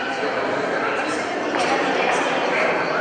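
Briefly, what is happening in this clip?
Indistinct voices of people talking in a hall, a steady mix of speech with no single clear speaker.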